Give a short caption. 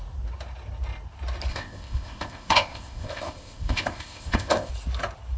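Scattered light clicks and knocks of a man on an aluminium stepladder, working at a wooden frame and climbing down the rungs.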